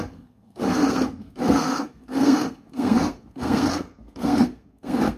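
Vitamix blender motor pulsed in short bursts, about nine half-second whirs one after another, chopping a jar of whole cherry tomatoes and vegetables into purée.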